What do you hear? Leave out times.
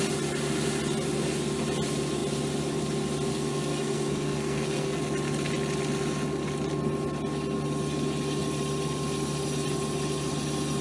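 An old water well being air-lifted.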